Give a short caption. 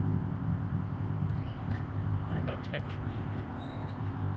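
Outdoor ambience of steady road-traffic hum, with voices talking indistinctly in the background.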